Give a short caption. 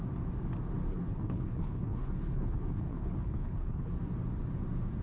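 Steady in-cabin road and wind noise from a 2021 Mazda MX-30 electric car driving at autobahn speed. It is an even low rumble from the tyres and the wind, with no engine note since the car runs on a single electric motor.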